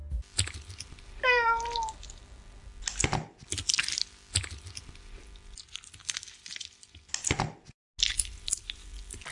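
A cat meows once, about a second in. Then a run of knocks and taps of a metal rod pounding fruit in a glass, and near the end a steady pour of milk into a glass.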